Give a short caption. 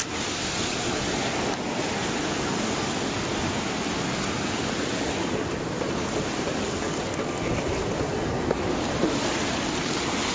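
Tsunami water surging and churning in a steady, loud rush.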